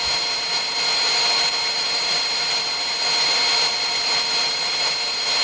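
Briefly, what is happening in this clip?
Large bandsaw running steadily with a constant whine while resawing a board into thin strips for bent lamination.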